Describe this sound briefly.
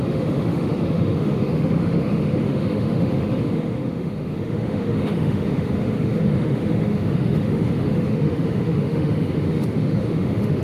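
Steady roar of an Airbus A320's engines and rushing air heard inside the passenger cabin during descent on approach to landing, with a faint steady hum.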